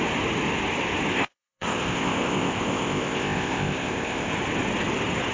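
Steady rush of river water pouring over a spillway. The sound cuts out completely for a moment about a second in.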